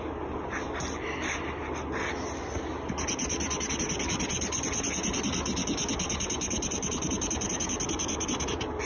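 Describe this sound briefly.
Felt-tip marker scribbling on paper, colouring in an area with rapid back-and-forth strokes.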